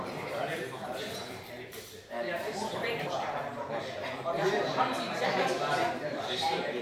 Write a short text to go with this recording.
indoor atmo in another famous hungarian cafe -steps, loud speeches and sounds from the kitchen, international city scapes and social ambiences